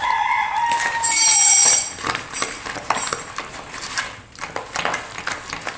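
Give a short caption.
Soft, oily cookie dough being squeezed and kneaded by hand in a plastic bowl, making irregular wet squelches and smacks.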